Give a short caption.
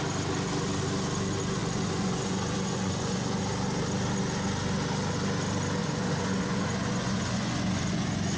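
Craftsman riding lawn mower running steadily under load as it mulches dry leaves.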